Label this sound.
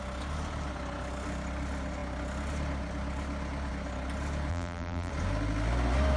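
backhoe engine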